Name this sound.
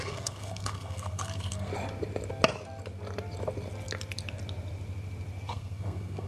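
spoon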